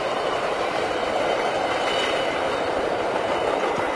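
Double-stack container train rolling past close by: a steady noise of wheels on rail and rattling cars.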